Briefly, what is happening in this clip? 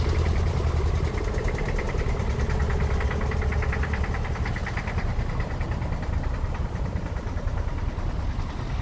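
A procession of vintage tractors driving past one after another, their engines running with a steady low throb.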